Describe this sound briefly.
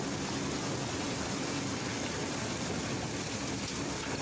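Loud steady machinery running during the unloading of a barge load of river cobbles and gravel, with a continuous rattle of stones sliding and tumbling.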